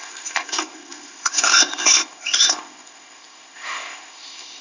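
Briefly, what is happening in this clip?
Metal spoon stirring and clinking against a steel mug.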